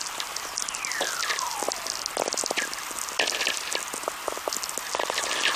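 VLF radio recording of natural atmospherics: an uneven crackle of sharp clicks, with one whistler tone gliding down in pitch about half a second in. A whistler is lightning energy drawn out along Earth's magnetic field lines.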